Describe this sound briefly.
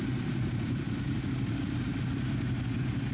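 Several Ducati motorcycles' V-twin engines idling together in a steady low rumble.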